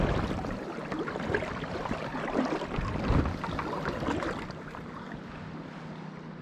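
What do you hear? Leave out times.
River water rushing and lapping close to the microphone.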